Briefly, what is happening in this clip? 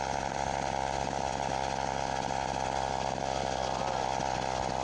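80cc two-stroke motorized-bicycle engine running as the bike is ridden.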